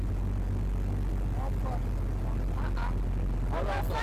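A truck's engine running with a loud, steady low drone, heard from on board the truck, with faint voices over it.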